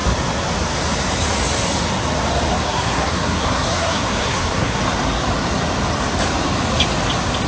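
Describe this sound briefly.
Steady city street traffic noise: cars, trucks and buses passing in a continuous low rumble.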